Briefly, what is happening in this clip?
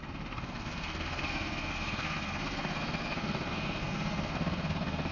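Black Hawk helicopter running on the ground with its main rotor turning: a steady, rhythmic rotor beat under a thin high whine from its twin turboshaft engines.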